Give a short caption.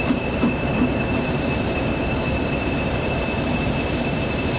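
Class 40 diesel locomotive idling close by.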